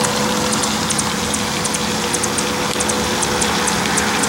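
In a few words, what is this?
hum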